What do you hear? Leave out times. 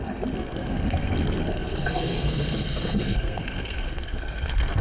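Underwater water noise picked up through a dive camera's housing.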